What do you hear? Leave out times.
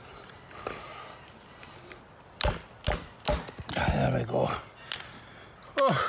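Wooden mallet striking the spine of a 1075 carbon-steel bushcraft knife, driving it through a small log on a chopping block to split it. Sharp knocks in groups.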